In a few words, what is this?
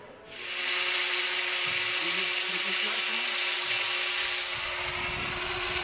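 angle grinder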